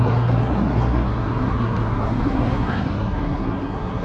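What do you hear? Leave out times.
Street traffic: cars going by on a multi-lane road, the tyre and engine noise swelling and fading as each one passes.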